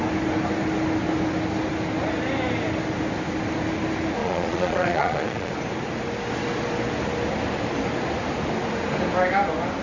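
Steady rushing background noise with a continuous hum whose pitch steps up about halfway through, and faint voices.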